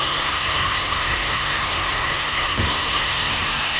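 Cordless drill running steadily overhead with a continuous motor whine while it anchors a branch to the ceiling. A couple of brief clicks come in the second half.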